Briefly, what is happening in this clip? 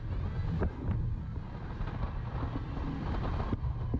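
Power catamaran running at speed across open water: a steady, loud engine drone with the rush of water and wind on the microphone, and a few short knocks.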